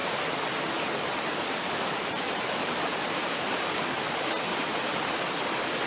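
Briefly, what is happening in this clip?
Steady rush of a fast-flowing mountain stream pouring white over rocks.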